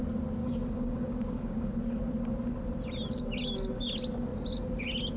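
A songbird singing a quick run of high, chirping notes in the second half, over a faint steady low hum.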